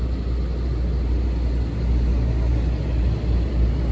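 Steady low rumble of heavy vehicles: a tow truck's engine running and highway traffic.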